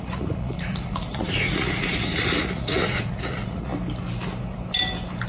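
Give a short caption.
Someone eating rice noodle soup.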